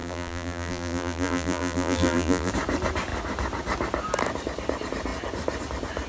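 A marker pen scratching faintly on paper in quick back-and-forth strokes as it colours in, with one sharper tick about halfway through.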